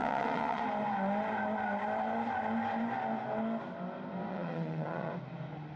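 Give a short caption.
BMW E30 M3's four-cylinder engine revving hard, its pitch rising and falling again and again as the car is thrown around a tight slalom course, with tyres squealing at times.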